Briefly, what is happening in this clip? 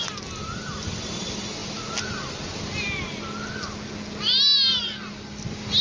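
Tabby kitten meowing over and over: three loud, high-pitched meows, with several fainter, shorter mews in between.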